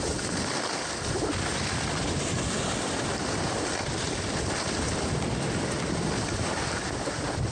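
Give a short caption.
Steady rush of wind buffeting the camera microphone during a run down a groomed ski slope, mixed with the hiss of sliding over packed snow.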